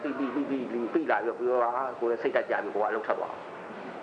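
Speech only: a man talking continuously, in the manner of a lecture.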